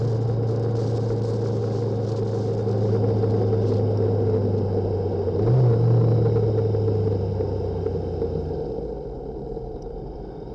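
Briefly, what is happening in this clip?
Motorcycle engine running at steady revs under a steady rushing noise.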